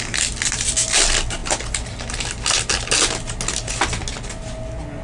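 Foil trading-card pack wrapper crinkling and tearing as it is ripped open and the cards are pulled out, with louder rustles about one and three seconds in, dying down near the end.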